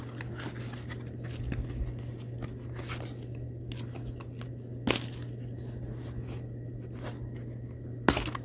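Cardboard and plastic toy packaging being torn and worked open by hand: crinkling and tearing, with two sharper snaps, one a little before halfway and one near the end.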